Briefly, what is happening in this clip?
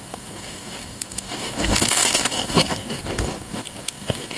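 Wiring harness and plastic connectors being handled under a car dashboard: scattered clicks and light rustling of wires.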